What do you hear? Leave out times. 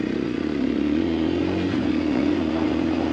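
Single-cylinder 690 cc dual-sport motorcycle engine pulling away and riding.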